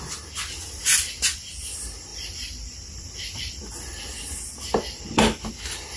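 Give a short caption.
Hard plastic clicks and knocks from a pickup's molded center console being handled.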